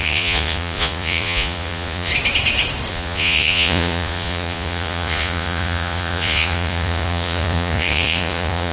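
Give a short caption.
Crickets trilling steadily and high-pitched.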